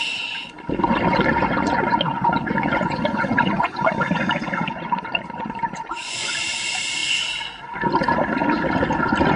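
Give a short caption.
Scuba diver breathing through a regulator underwater. Short hissing inhales alternate with long bubbling exhales, about five breaths.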